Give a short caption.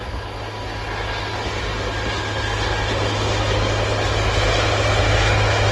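KUJR Bratasena track-recording railcar approaching along the line, its engine drone and wheel noise growing steadily louder as it nears.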